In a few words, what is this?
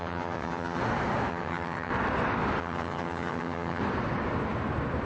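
ambience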